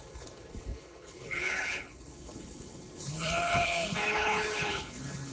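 Rideau Arcott ewes bleating: one bleat about one and a half seconds in, then two longer, wavering bleats back to back near the end.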